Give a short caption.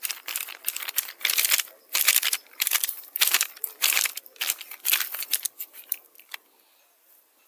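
Footsteps crunching on dry leaves and twigs along a dirt bush path.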